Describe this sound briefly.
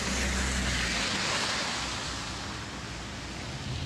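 Traffic on a rain-soaked road.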